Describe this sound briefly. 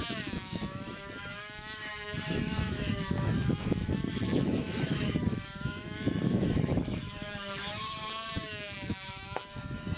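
Small two-stroke model engine of a control line combat plane running flat out in flight.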